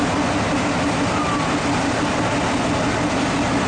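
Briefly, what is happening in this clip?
Small diesel shunting locomotive idling with a steady low engine hum.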